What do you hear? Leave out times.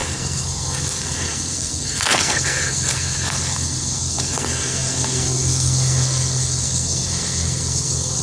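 Summer woodland insects.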